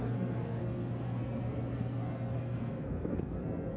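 Steady mechanical hum over a broad background noise, with a low drone that drops out about three seconds in.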